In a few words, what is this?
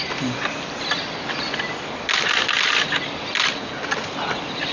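ambience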